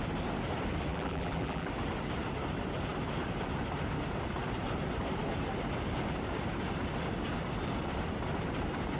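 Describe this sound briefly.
EMD WDG4 diesel locomotive passing with a deep engine hum.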